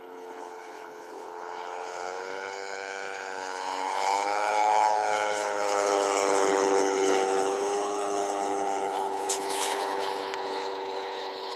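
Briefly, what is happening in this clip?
Zenoah G-38 two-stroke gasoline engine of a radio-controlled Fly Baby model plane running in flight with a steady drone.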